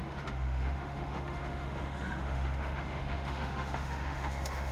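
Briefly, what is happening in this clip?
Bulldozer's diesel engine running steadily under load, a deep low hum.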